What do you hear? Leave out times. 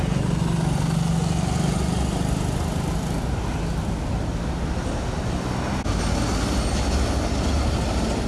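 Road traffic going past.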